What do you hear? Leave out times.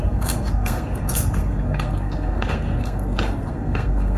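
Close-up chewing and biting of fried pork belly bistek, with irregular crunches and clicks.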